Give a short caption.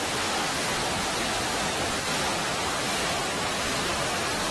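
Loud, steady rushing roar of a radio-controlled model jet in flight, picked up by a camera mounted on board: engine noise and airflow over the microphone.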